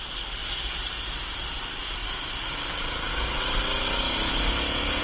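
Motorbike engine running while riding, its pitch rising steadily from about halfway through as the bike speeds up, over a low rumble of wind on the microphone.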